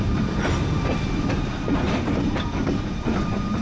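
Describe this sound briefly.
Freight train rolling past, with a steady low rumble and steel wheels clicking over the rail joints.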